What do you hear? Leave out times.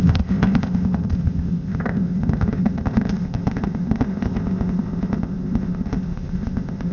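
Mountain bike riding fast along a dirt singletrack: steady low wind and tyre noise on the bike-mounted camera's microphone, with frequent clicks and rattles from the bike over the trail.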